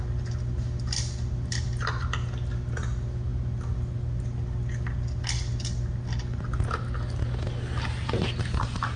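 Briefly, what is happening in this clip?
A puppy crunching dry kibble from a bowl.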